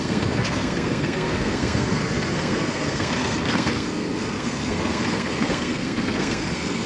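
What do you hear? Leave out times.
Mountain bike rolling fast downhill on dirt singletrack: a steady rush of wind on the handlebar-mounted camera's microphone, mixed with tyre noise and the bike's rattle over bumps.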